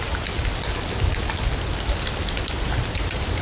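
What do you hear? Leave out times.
Outdoor ambience picked up by a trail camera's microphone: a steady hiss and low rumble.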